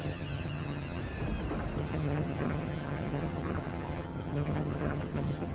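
A loud, continuous rumbling noise, heaviest at the low end, with a brief dip just past three and a half seconds in.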